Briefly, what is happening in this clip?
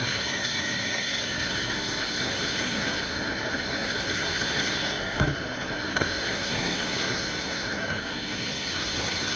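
Electric deep-drop fishing reel's motor and gears whining as it winds line in, the pitch swelling up and down again and again, over a steady hiss.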